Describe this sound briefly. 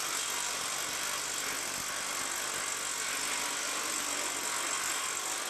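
Magnum pneumatic planishing hammer running steadily, its air-driven die rapidly hammering a steel repair panel to stretch out the low spots.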